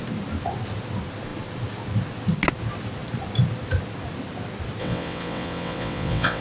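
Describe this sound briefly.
Computer mouse clicks and keystrokes.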